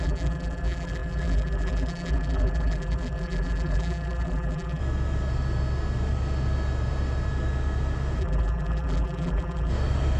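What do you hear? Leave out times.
Helicopter cabin noise in steady cruise: a deep, constant rotor and engine drone with steady high whining tones over it.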